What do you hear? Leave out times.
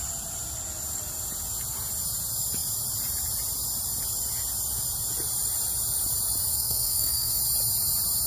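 Steady chorus of insects in the vegetation: a continuous high-pitched buzz held at a few constant pitches, over a low rumble.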